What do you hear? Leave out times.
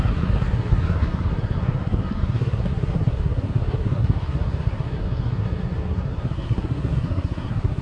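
Motorcycle engine running steadily under way, with a low rumble of road and wind noise.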